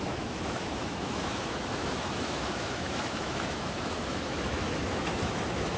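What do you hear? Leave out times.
Surf washing up a sandy beach: a steady rush of breaking waves and foam.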